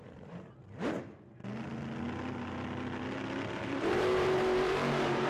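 A big truck engine running, then revving louder with its pitch climbing about three and a half seconds in. A brief whoosh comes about half a second in.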